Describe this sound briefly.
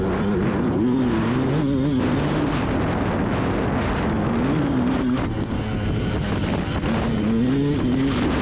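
Dirt bike engine on a trail ride, its revs rising and falling again and again as the throttle is worked, over a steady rush of noise.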